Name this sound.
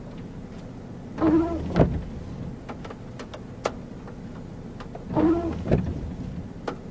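windshield wiper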